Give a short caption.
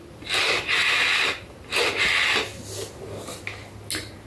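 Cream candlestick-style telephone being dialled by hand.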